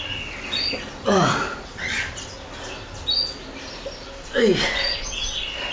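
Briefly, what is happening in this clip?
A songbird's rapid, high chirping.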